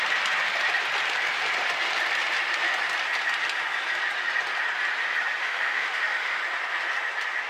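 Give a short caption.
OO gauge model train running on the layout's track, a steady rolling noise of wheels and motor.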